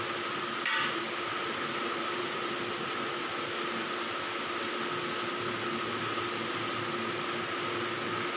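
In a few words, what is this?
machine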